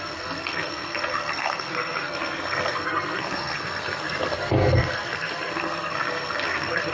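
Water poured from an electric kettle onto the rice in a cast-iron kazan of plov, then the liquid bubbling on the hot rice as a small top-up of water for rice that is not yet cooked through. A heavy double thump about five seconds in.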